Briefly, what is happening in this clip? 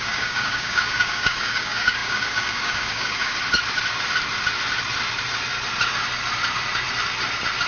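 Homemade belt-driven horizontal metal-cutting bandsaw running.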